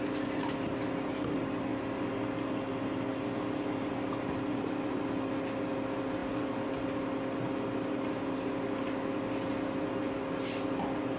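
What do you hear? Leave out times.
A metal spoon clinking against a small glass bowl as cornflour is stirred into water.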